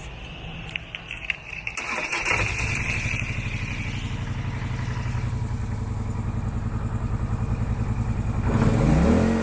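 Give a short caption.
2017 Polaris Sportsman 850 SP's 850cc fuel-injected twin-cylinder engine running at idle.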